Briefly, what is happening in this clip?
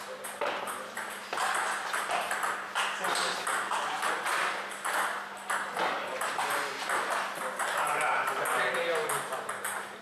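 Table tennis ball being struck back and forth with paddles and bouncing on the table in a rally, a fast run of sharp clicks. Voices come in between strokes at times.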